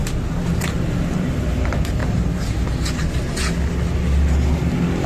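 Glossy magazine pages being handled and turned, heard as a scatter of short paper rustles and clicks over a steady low rumble that swells about three and a half seconds in.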